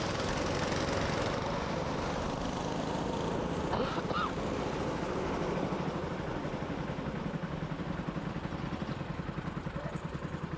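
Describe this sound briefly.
Go-kart engine running hard under throttle, heard from the driver's seat with the note pulsing fast and even.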